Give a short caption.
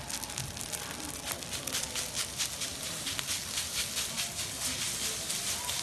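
Garlic rice with egg sizzling on a steel teppanyaki griddle while a metal spatula and scraper chop, scrape and tap against the plate in quick, irregular clicks.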